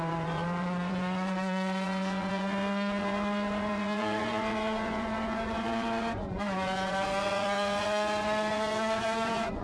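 Formula Mazda race car's rotary engine running hard at speed, heard loud from the onboard camera, its note climbing steadily. The note briefly breaks twice, about six and a half and nine and a half seconds in, then carries on climbing.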